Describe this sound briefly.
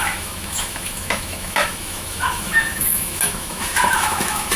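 Metal scoop clinking and scraping against a plastic tub and a steel pot as soaked rice is scooped out and drained, with scattered sharp knocks.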